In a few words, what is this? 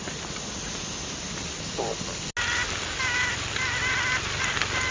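campfire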